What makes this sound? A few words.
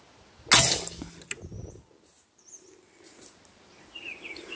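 gunshot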